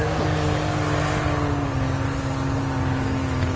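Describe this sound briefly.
Jeep Cherokee engine revving hard as it climbs a steep sand hill.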